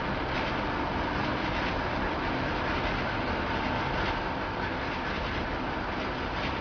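Briquette ball press running: its motor and gear reducer turning the pocketed press rollers while pressed briquettes ride along the belt conveyor. A steady mechanical noise with a faint high whine and light irregular clatter.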